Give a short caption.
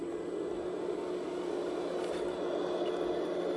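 Tamiya 1/14-scale RC dump truck's electric drive motor and gearbox whining steadily as the loaded truck drives, growing gradually louder.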